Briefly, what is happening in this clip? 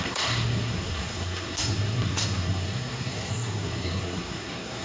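Sharp plastic clacks from a Nerf Elite 2.0 blaster being handled.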